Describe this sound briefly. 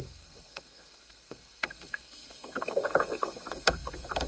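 Sharp knocks and clicks of a fishing rod and baitcasting reel being handled on a kayak.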